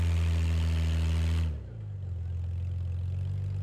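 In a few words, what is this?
4x4 engine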